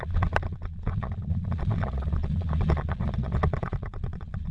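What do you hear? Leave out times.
Car driving over a rough, rocky dirt road, heard from inside the cabin: a continuous low rumble from the engine and tyres, with constant irregular rattles and knocks as the car jolts over the bumps.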